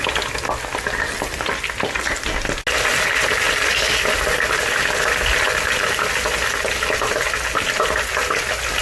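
Chopped herbs and aromatics sizzling in a nonstick frying pan: a steady hiss with scattered small pops and crackles. The sizzle jumps louder about two and a half seconds in.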